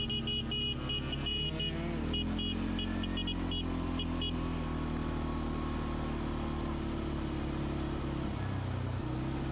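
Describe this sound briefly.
CFMoto ATV engine running while riding along a dirt track.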